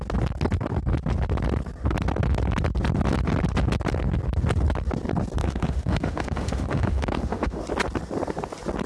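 Wind buffeting the phone's microphone on a boat running at speed, over the steady run of its 1989 Yamaha 40 hp two-stroke outboard. The wind rumble is the loudest part, with frequent sharp gusts on the microphone.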